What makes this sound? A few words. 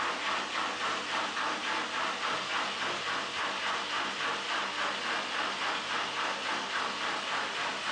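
washing machine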